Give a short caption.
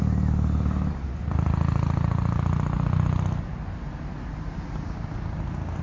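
Urban road traffic: cars and other vehicles passing on a city street.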